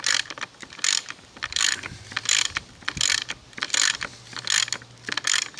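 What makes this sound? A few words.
ratchet wrench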